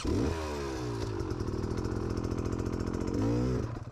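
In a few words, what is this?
engine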